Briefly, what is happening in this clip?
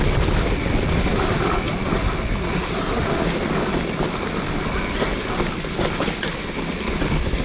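Wind buffeting the microphone of a riding camera over a mountain bike rattling down a rocky trail, with scattered clacks and knocks from the tyres and frame hitting stones.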